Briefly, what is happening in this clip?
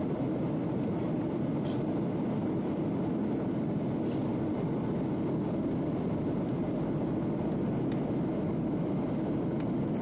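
Steady cabin noise inside a Boeing 737-800 climbing after take-off: its CFM56-7B turbofan engines and the airflow past the fuselage heard as an even low rumble with a hiss over it.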